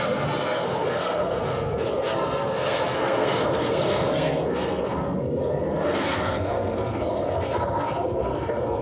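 Loud, steady jet noise from a US Air Force Thunderbirds F-16 fighter flying an air-show pass, heard through a phone microphone.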